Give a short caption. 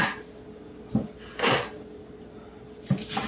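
Chef's knife roughly chopping Swiss chard leaves on a plastic cutting board: short knife strokes through the leaves onto the board, coming in uneven runs of a few strokes with brief pauses.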